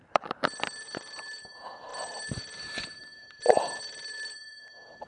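Bright ringing bell-like tones, several high pitches sounding together, in three bursts of about a second each, mixed with sharp clicks and knocks.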